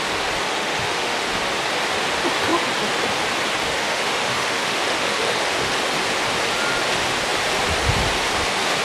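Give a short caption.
Steady rushing of river rapids flowing beneath the bridge.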